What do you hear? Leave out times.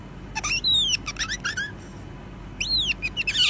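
Pet otter chirping.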